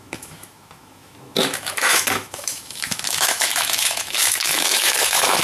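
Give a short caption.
Foil wrapper of a Prizm basketball card pack crinkling as it is handled and torn open.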